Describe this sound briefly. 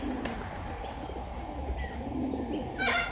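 Corellas calling from a flock.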